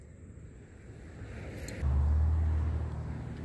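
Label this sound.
engine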